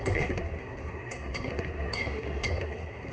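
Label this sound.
glass bowl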